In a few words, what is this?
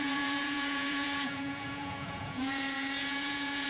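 steam whistle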